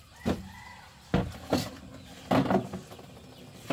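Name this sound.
rooster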